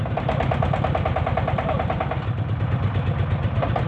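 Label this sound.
diesel engine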